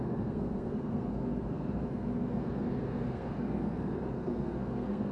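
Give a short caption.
A car driving.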